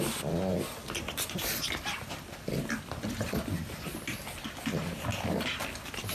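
Pug puppy and adult pug at play: short dog vocal sounds a few times, with scuffling and light clicks of paws and claws.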